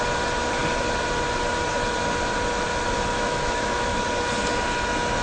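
Steady background hum and hiss with a few constant high tones, unchanging throughout.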